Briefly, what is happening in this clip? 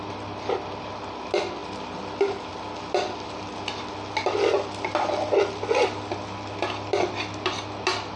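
A metal spoon scraping and tapping against the container and the pan rim as soaked poha is spooned into the pan.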